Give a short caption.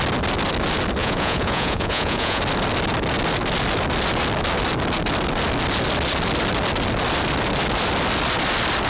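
Loud, steady wind rush on the microphone of a motorcycle-mounted camera while riding, mixed with the bike's engine and road noise.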